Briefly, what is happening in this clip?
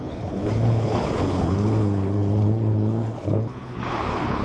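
Rally car engines, among them Mitsubishi Lancer Evolutions, revving hard as the cars accelerate past on gravel, the pitch climbing and dropping with each gear change. Several short passes follow one another with abrupt cuts between them.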